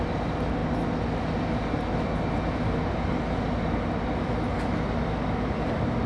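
Steady mechanical hum with an even noise over it, unchanged throughout, cutting off suddenly near the end.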